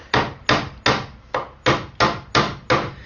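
Claw hammer driving a cable staple into a wooden stud to hold Romex cable to the framing: a run of about a dozen quick strikes, roughly three a second.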